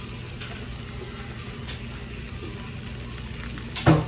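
Shrimp, butter and freshly minced garlic frying in a pan on medium heat, a steady quiet sizzle, with one brief louder sound about four seconds in.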